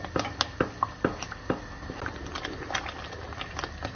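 Wooden spoon stirring a thick cornstarch-and-sugar-syrup Turkish delight mixture in a pot, giving faint, irregular wet clicks and squelches a few times a second. The mixture is being cooked down to drive off its water.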